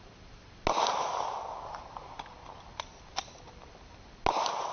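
Two shots from a 9mm pistol, about 0.9 s and 4.3 s in, each a sharp crack followed by about a second of echo off the range, with a few faint ticks between them.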